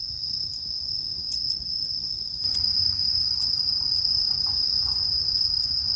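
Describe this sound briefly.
Insects trilling in one steady, unbroken high-pitched note, with a few sharp clicks scattered through it.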